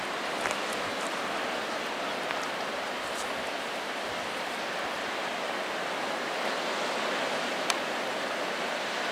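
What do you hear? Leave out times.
Steady rush of sea surf washing over the rocky foreshore.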